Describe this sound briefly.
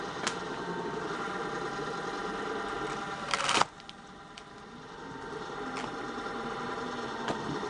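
Homemade screw-cone log splitter running, its 3 kW electric motor and V-belt drive giving a steady hum, while logs pushed onto the spinning threaded cone split with loud cracks, about four in all.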